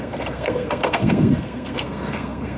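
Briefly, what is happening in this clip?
Plastic trim pry tool working under a car's door sill plate, making a series of sharp clicks and snaps as the plate's clips are popped loose.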